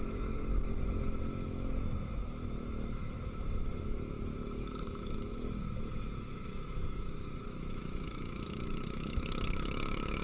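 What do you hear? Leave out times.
Motorcycle engine running on a moving ride, with heavy wind buffeting the microphone.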